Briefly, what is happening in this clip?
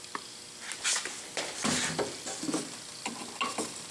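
Irregular clinks, knocks and a few longer scrapes of metal motor parts being handled and fitted together: the housing and end bell of a Dayton capacitor-start motor being reassembled around its rotor.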